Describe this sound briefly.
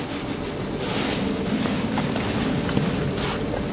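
A small spatula dabbing and scraping blobs of auto cutting compound onto a sanded, painted steel van panel.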